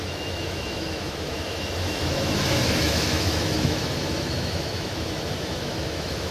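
Train running: a steady low rumble and rushing noise that swells louder about two seconds in.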